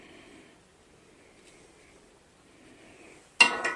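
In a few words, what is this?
metal clink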